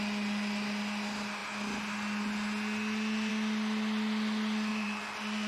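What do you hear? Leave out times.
Corded random-orbit sander running with a steady, loud hum as it sands a metal belt-grinder platen.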